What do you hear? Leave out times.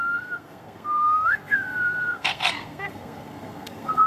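Whistling: four clear held notes at about the same pitch.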